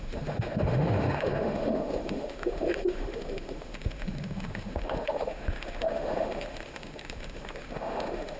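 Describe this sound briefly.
Muffled underwater sound picked up through a waterproof action-camera housing: water moving around the camera.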